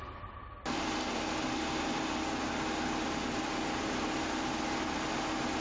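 A steady, even hiss and hum with a couple of faint constant tones, like a running machine. It starts abruptly about half a second in, as an earlier sweeping sound fades out. No crash or impact is heard in it.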